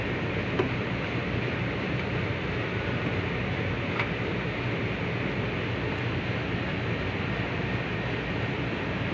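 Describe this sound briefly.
A few sharp, scattered clicks and taps of a screwdriver working the wire terminals of an air-conditioner outdoor unit's magnetic contactor, over a steady mechanical hum and noise.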